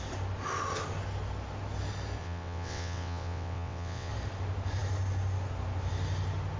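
A man breathing hard after exercise, short audible breaths about once a second, winded from a set of push-ups and deep knee bends. A steady low hum runs underneath.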